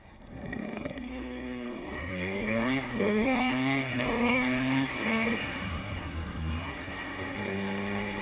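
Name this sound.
motorcycle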